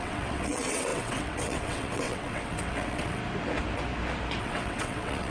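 Close-miked eating sounds: a short, louder rush of noise about half a second in, then faint scattered wet clicks of chewing.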